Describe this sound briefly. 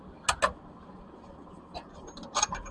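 Hand tools on the compressor's mounting bolts.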